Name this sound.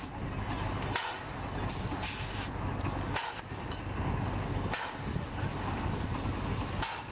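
train whistle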